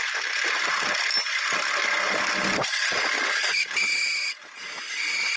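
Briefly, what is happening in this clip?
Turning gouge cutting into a wooden vase blank spinning on a wood lathe, a continuous rough scraping chatter of steel on wood.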